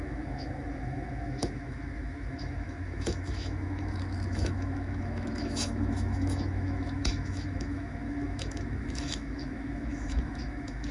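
Light handling sounds of a Parker 61 fountain pen's metal cap and barrel being worked in the fingers: scattered small clicks, the sharpest about two-thirds of the way through, over a low steady hum.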